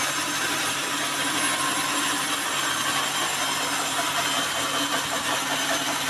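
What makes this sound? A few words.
band sawmill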